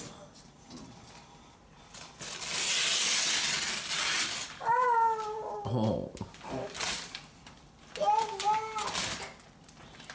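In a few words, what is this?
wrapping paper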